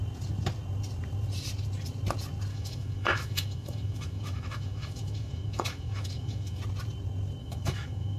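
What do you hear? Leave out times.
Kitchen knife cutting apple and grapes on a plastic cutting board.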